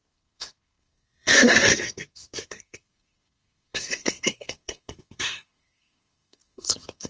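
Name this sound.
cat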